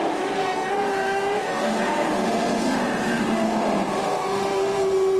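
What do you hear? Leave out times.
Engines of several midget race cars racing together on a dirt oval. The engine notes keep rising and falling as the cars pass through the turns and accelerate down the straights, many pitches overlapping.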